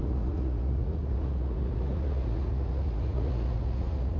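A boat's engine running steadily with a low drone, and wind noise on the microphone.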